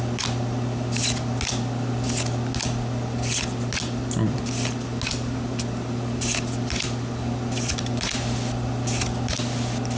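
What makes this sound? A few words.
trading cards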